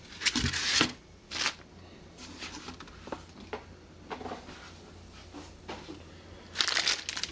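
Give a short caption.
Clear plastic packaging bag crinkling and rustling in irregular bursts as a laptop is handled and slid out of it.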